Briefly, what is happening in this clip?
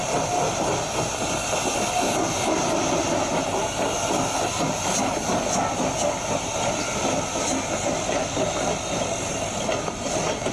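Sound decoder of a model Union Pacific 838 steam locomotive chuffing over a steady steam hiss, with sharp clicks from the model cars rolling over the track. The chuffing is an unexpected wheel-slip sound.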